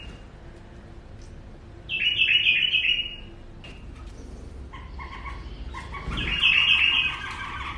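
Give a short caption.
Bulbul singing.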